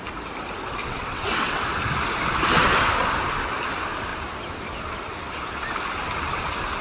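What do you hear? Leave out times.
Ocean surf washing on the beach, a steady rush of waves.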